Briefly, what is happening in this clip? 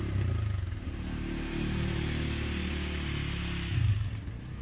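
CFMoto CForce 520 ATV engine working under load while snowplowing.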